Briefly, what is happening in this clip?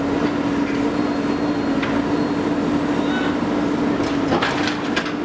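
JCB 3DX backhoe loader's diesel engine running steadily under load as the backhoe arm digs, a constant drone with no change in pitch. A few sharp knocks from the bucket and arm break through now and then.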